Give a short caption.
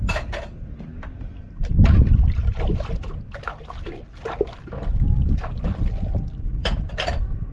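Water sloshing and trickling.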